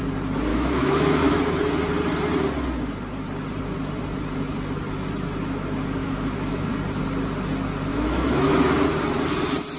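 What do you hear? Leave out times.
Diesel engine of an Atlas Copco portable screw compressor running steadily.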